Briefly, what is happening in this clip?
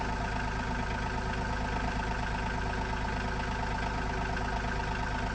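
RK 37 compact tractor's diesel engine running steadily, heard from the operator's position, as the tractor moves slowly forward.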